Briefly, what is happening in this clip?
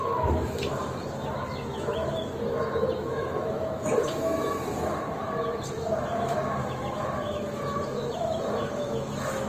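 Feral pigeons cooing, low soft calls repeated several times.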